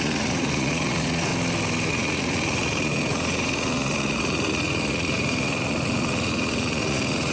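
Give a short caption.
1981 Roper 22-inch push mower's vertical-pull Briggs & Stratton engine running steadily as the mower cuts grass.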